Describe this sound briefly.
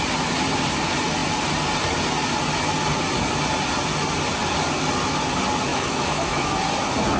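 Sawmill machinery running steadily, not cutting: a constant hum with a hiss over it.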